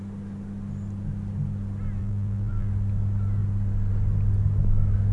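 A steady low hum, growing louder, over a rushing noise, with a few faint bird-like chirps.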